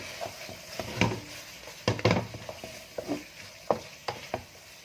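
Spatula stirring carrot slices and long beans through sizzling sambal in a wok, with irregular knocks and scrapes of the spatula against the pan over a steady sizzle; the loudest knocks come about one and a half to two and a half seconds in.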